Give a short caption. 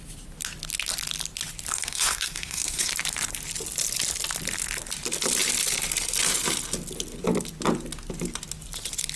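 Hands crushing and crumbling dry, brittle soap shavings and soap curls, giving crisp crackling crunches in uneven bursts.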